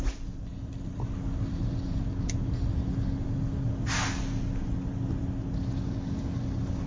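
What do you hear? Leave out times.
Steady low rumble of road traffic with a constant hum.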